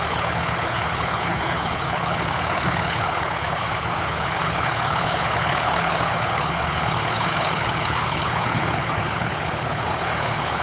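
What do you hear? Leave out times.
Twin Pratt & Whitney R-1830 radial engines of a Douglas C-47A Skytrain (DC-3) running at takeoff power, propellers and engines making a loud, steady roar through the takeoff run.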